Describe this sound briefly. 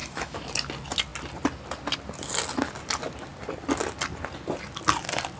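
Two people biting and chewing crispy deep-fried pork knuckle skin, close up: irregular sharp crunches among steady chewing.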